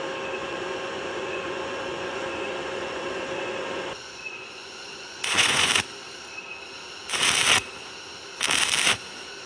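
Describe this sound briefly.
Stick welding with an E6013 rod on galvanized square tubing in a stitch pattern.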